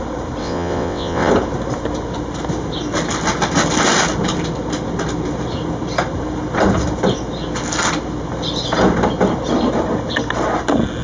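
Prairie dog scrabbling and burrowing in futon bedding and a loose cotton sheet: short bursts of fabric rustling and scratching at irregular intervals, the loudest about three and a half seconds in.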